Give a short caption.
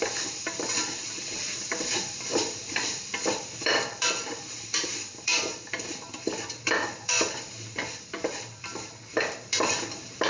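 A utensil stirring ash gourd pieces and onions around a hot metal pan.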